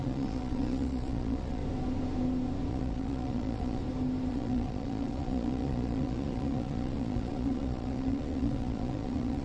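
Steady machinery hum aboard a ship: a constant low droning tone over a low rumble, without change.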